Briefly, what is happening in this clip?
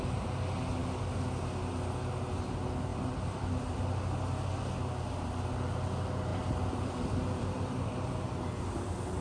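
Hitachi Zaxis 670 hydraulic excavator's diesel engine running steadily under digging load. Several sharp knocks and clanks break through as the bucket digs and dumps.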